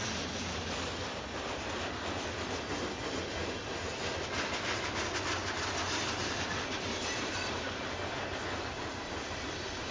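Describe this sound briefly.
A CSX mixed freight train's cars rolling past close by: a steady, loud rumble of steel wheels on rail, with the clickety-clack of wheels crossing rail joints.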